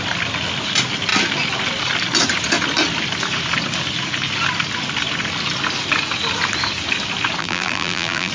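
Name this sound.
frying pork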